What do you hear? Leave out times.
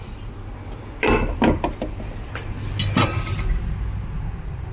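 Glass pan lid and cookware clinking and knocking on a gas stove.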